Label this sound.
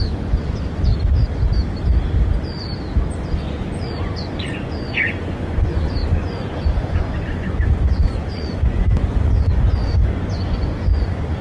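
bird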